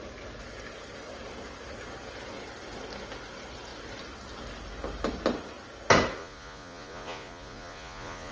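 Fried okra scraped from a frying pan into a pot of cooked meat with a wooden spatula: faint scraping and stirring, a few soft clicks, and one sharp knock about five and a half seconds in from the utensil or pan striking the cookware.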